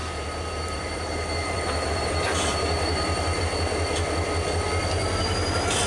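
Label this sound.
diesel locomotive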